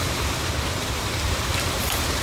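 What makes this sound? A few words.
background noise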